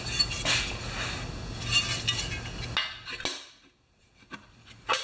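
Clinks and light knocks of chainsaw gas-tank parts being handled and fitted together, with sharp taps about three seconds in, again half a second later, and near the end.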